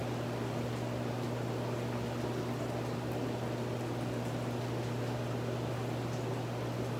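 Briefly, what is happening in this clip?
Hot tub jets running: steady churning, bubbling water over the even low hum of the jet pump.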